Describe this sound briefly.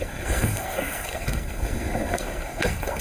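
Open-water ambience from a small aluminium fishing boat: water and light wind noise.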